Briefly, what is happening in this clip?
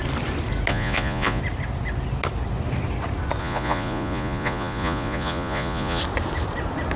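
Sharp metallic taps of a small hammer driving a fastener into a wooden post. They come in short groups of two to four quick taps.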